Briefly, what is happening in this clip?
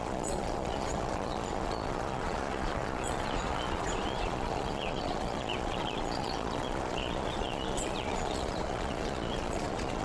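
Steady rush of wind and road rumble while moving along the road, with many short, high bird chirps scattered throughout.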